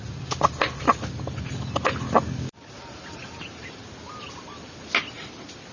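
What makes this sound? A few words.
knife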